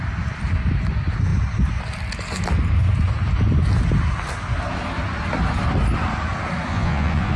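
Footsteps thudding on wooden porch steps and deck boards, a few distinct knocks among them, over a steady low rumble of wind on the microphone.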